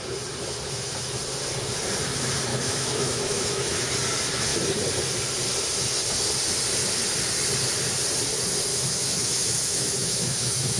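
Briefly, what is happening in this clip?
Double-chimneyed MÁV class 424 steam locomotive starting away with a long train.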